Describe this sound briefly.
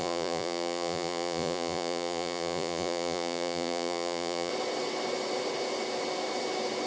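Vacuum motor running at a steady hum, sucking a honeybee swarm off a house eave through a long hose, with a few faint knocks over the top.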